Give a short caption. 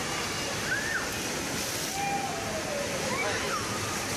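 Steady rush of running and splashing water from a children's water play area, with scattered voices and shouts of people in the background.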